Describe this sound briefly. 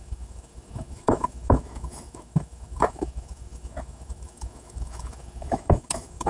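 Scattered light knocks and clicks of metal parts being handled: a brake caliper slide pin with its rubber boot tapping and seating in the cast caliper bracket on a wooden bench.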